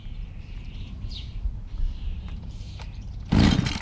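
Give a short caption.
A petrol strimmer's small engine being pull-started.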